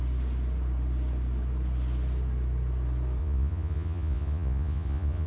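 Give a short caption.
Small boat's engine running steadily as the boat motors along, a constant low hum with the rush of water and wind over it.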